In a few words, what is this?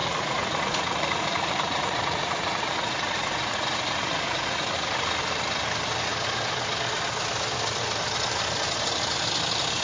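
truck engine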